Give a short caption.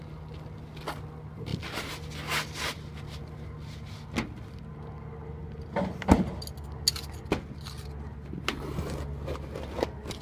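Asphalt roofing shingles being handled, slid and pressed into place against a metal roof vent's flashing: scattered short scrapes, rustles and clicks, irregular and unhurried.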